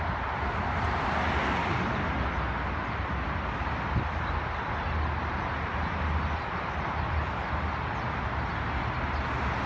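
Steady rush of road and engine noise from a moving vehicle, with a low hum underneath and a single light knock about four seconds in.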